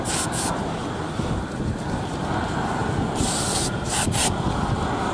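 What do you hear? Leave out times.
Electric drill boring a pilot hole into a structural concrete roof deck.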